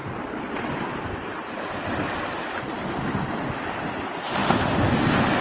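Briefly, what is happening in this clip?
Small sea waves breaking and washing up onto a sand beach, with wind blowing across the microphone.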